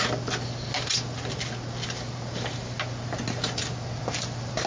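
Plastic clicks and small knocks from a one-gallon pump sprayer being handled as its pump top is screwed onto the tank. Two sharp clicks come about a second in and another at three seconds, over a steady low hum.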